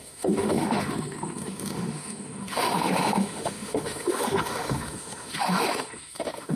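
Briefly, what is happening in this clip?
Canoe being paddled.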